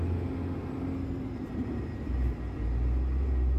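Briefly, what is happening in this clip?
Truck engine running under way, heard from inside the cab.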